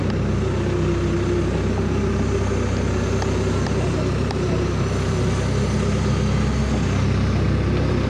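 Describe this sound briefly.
A telehandler's diesel engine running.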